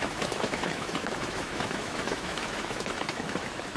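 Rain falling on a surface: a steady hiss with irregular drop ticks, one sharper drop about a second in.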